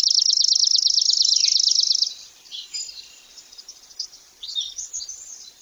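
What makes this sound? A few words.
songbird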